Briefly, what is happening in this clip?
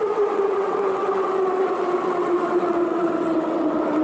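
Moscow metro train running through a tunnel, heard from inside the carriage: steady wheel and tunnel rumble.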